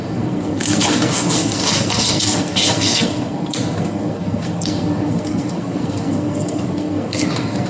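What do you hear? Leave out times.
Smoked fish being pulled apart by hand and eaten: scattered small crackles and clicks of flaky flesh, skin and bones.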